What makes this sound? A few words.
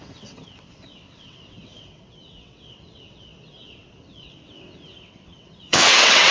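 air rifle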